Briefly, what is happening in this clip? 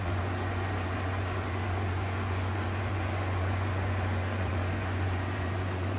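Liebherr 974 Litronic crawler excavator's diesel engine running steadily while the machine moves onto the trailer: a deep, even hum that grows slightly louder through the stretch, with a faint high whine over it.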